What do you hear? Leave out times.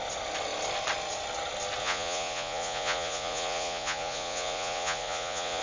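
ABC-Mix electric hand mixer running steadily at speed with its dough hook kneading a stiff dough, the motor giving a constant whine.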